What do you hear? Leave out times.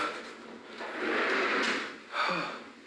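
A door being opened and shut while walking in from outside: a click.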